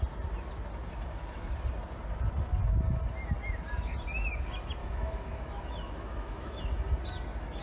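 Low rumble of a standing diesel-hauled train's locomotive idling, with birds chirping briefly from about two seconds in.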